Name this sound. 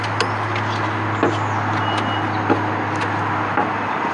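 squeegee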